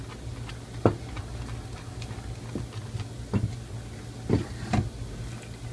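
Wooden spoon stirring a thickened coconut pudding mixture in a metal pot, knocking against the pot in about six short, irregular clicks over a steady low hum.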